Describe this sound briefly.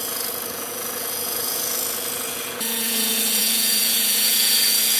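Wood lathe running with a steady motor hum while a hand-held turning tool cuts into a spinning holly blank, a hissing, rasping cut.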